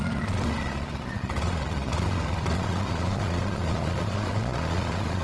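Yamaha NMAX scooter's single-cylinder engine running, driving the rear wheel through the CVT, with no clicking from the CVT case. The earlier "cetok-cetok" clicking, blamed on play in the CVT box bearing, is gone now that a new, greased bearing is fitted.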